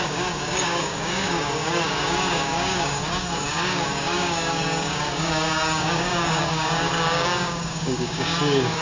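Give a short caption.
Quadcopter with four MS2208 brushless motors and 8-inch props hovering, its motors and propellers whirring in a steady, many-toned whine whose pitch wavers constantly as the flight controller holds it level.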